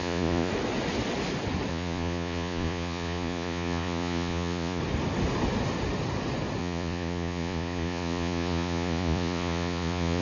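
Rough sea surf: waves breaking and foaming over a rocky shoreline in a steady rushing wash.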